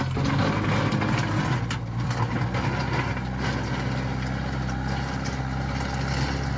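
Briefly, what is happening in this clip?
JCB 3DX backhoe loader's diesel engine running under load as its front bucket pushes and spreads loose stones, with the scrape and clatter of rock underneath.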